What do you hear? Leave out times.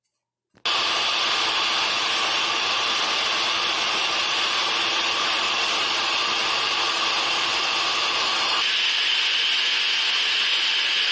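NutriBullet blender switched on and blending a thick smoothie of fruit, carrot, oats, peanut butter, yogurt and milk: the motor and blades start abruptly and run steadily and loud.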